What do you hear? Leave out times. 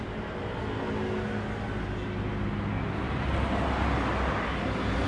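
Road traffic running steadily.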